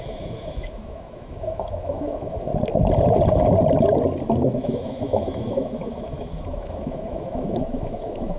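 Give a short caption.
Scuba diver breathing through a regulator underwater.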